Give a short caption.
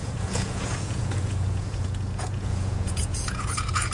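Handling of a metal battery post and clamp cleaner: small clicks and a short scrape as it is worked open in the hands.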